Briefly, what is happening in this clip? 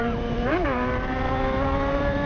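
Kawasaki Z1000's inline-four engine running hard as the motorcycle accelerates at speed, with wind noise on the microphone.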